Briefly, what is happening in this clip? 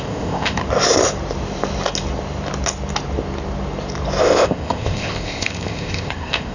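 Close-miked eating of spaghetti in tomato sauce: slurping of the noodles and wet chewing, with many small mouth clicks and several louder slurps.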